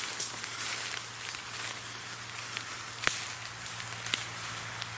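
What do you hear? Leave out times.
Footsteps crunching through dry fallen leaves and twigs on a forest floor, in irregular steps.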